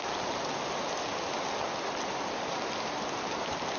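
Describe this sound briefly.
Steady rain falling on a forest trail: a dense, even patter of raindrops.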